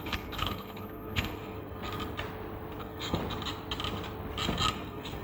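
A board eraser wiping across a whiteboard in repeated short strokes, a scraping, rubbing sound.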